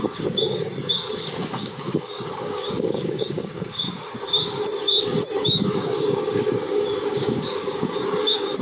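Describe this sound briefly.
A small songbird singing: runs of quickly repeated, high two-note phrases, about four runs with short pauses between them, over a steady low background hum.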